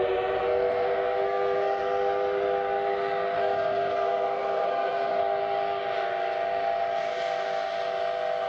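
Steam locomotive whistle blown in one long, steady blast that sounds several notes at once, cut off suddenly at the end.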